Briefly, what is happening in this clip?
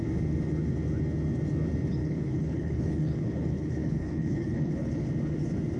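Boeing 737-800's CFM56-7B jet engines heard from inside the passenger cabin during the climb: a steady roar with a constant high whine over it.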